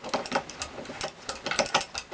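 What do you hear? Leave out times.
Steel locking pliers clicking and clacking on a broken screw stub in a cast-iron vice jaw.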